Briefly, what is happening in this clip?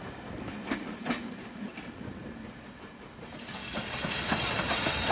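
Railway coaches rolling past with the clickety-clack of wheels over rail joints, fading away.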